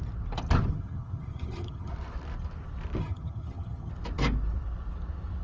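Car keys jangling in the trunk lock of a 1969 Dodge Dart, with a sharp click a little under a second in as the lock turns and the latch lets go, then a further knock about four and a half seconds in as the trunk lid is raised.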